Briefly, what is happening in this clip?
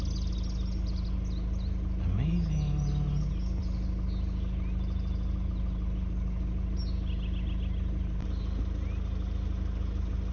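A vehicle engine idling steadily.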